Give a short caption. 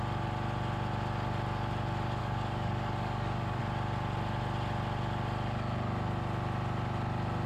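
Kohler engine of a Toro LX460 lawn tractor running steadily, driving the belt and pulleys of its variable-speed transmission.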